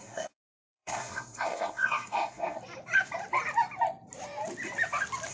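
Children laughing and squealing while water is poured over a girl's head. The sound cuts out completely for about half a second near the start.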